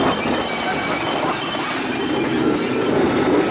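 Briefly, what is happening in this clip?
Class 31 diesel locomotive running slowly up alongside the platform.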